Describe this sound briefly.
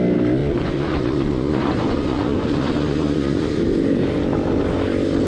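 Motorcycle engine running under way.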